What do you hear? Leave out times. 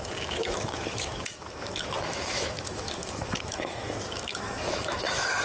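Hand mixing and squeezing rice into fish curry on a stainless-steel plate: wet squelching with occasional sharp clicks against the steel.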